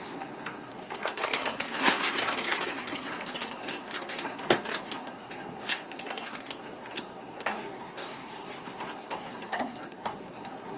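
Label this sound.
cooking pot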